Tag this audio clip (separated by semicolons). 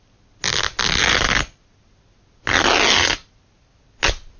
tore; ripped; tearing; tear; rip; cloth; fabric; destroy; clothing; ripping; material